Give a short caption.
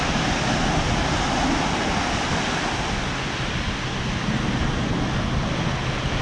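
Small surf breaking and washing up a sandy beach, swelling and easing with each wave, with wind buffeting the microphone.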